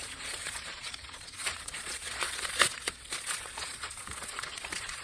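Padded plastic packing bags crinkling and rustling as they are handled and pulled open, with scattered crackles and one sharper snap about two and a half seconds in.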